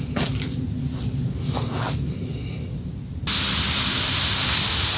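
Wood fire burning in the firebox under a cane kettle: a low rumble with a few scattered crackles. About three seconds in this changes abruptly to the steady hiss of the kettle's water at a rolling boil, with a short louder noise near the end.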